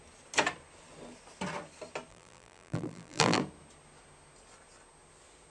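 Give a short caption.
Handling noises: a fabric sample being moved by hand on a sewing machine bed, a few separate rustles and knocks.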